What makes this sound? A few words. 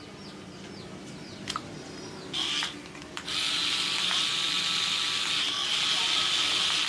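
gear motor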